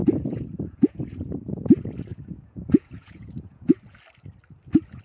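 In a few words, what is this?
kvok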